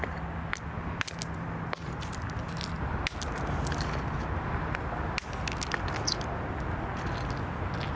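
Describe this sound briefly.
A hammerstone striking chert cobbles to knock off flakes: irregular sharp clacks and clinks of stone on stone.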